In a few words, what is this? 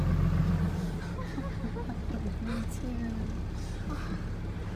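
truck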